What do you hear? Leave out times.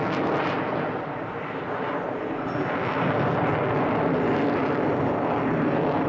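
Dassault Rafale fighter jet's engines during a solo aerobatic display.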